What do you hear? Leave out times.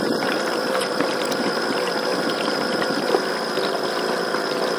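Small boat motor running steadily with a constant buzzing whine and a high steady tone; it sounds like a fly.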